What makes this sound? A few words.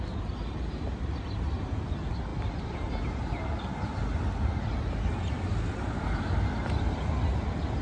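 traffic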